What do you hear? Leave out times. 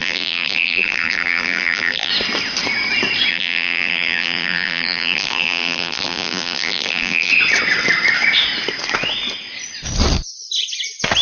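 Small birds chirping in repeated short bursts over a steady high tone, with scattered sharp crunching bites into raw tomato and cucumber.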